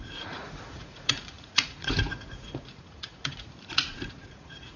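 Small, irregular clicks and ticks as fingers loop yarn onto the metal needles in the plastic cylinder of a 3D-printed circular sock knitting machine. There are a few sharper clicks, about a second and a half apart, over quieter handling sounds.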